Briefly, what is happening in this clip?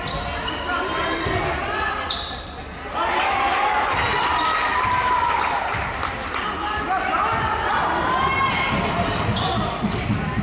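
Spectators and players talking and shouting in a gym over a basketball bouncing on the hardwood court, with the echo of a large hall.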